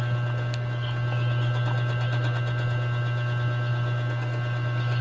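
Steady low hum throughout, with a faint click about half a second in.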